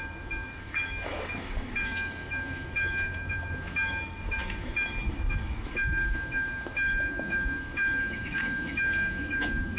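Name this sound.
crossing bell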